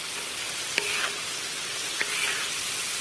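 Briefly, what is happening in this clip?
Meat sizzling and frying in a hot steel disc pan over a wood fire: a steady, hissing sizzle with occasional clicks and scrapes of the spatula and knife.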